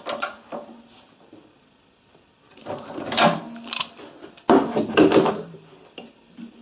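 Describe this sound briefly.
Spark plug being wound into a small Honda GX engine's cylinder head with a plug spanner: a long run of rapid metallic clicking and rubbing.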